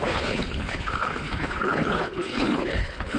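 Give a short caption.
Specialized Enduro mountain bike ridden down a loamy dirt trail: tyres rolling over the ground, with a dense irregular clatter of chain and frame over bumps.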